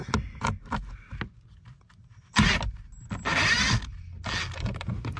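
Handling noise under a car's dashboard: a few light clicks, then three short bouts of scraping and rustling against hard plastic, the loudest about three and a half seconds in.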